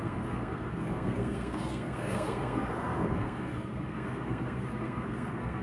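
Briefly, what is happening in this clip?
Steady road and engine noise inside a car cruising on a highway, with a constant low hum.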